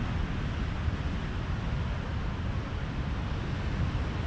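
A swollen, muddy river in flood rushing past in big churning waves: a steady heavy rush of water with a strong low rumble.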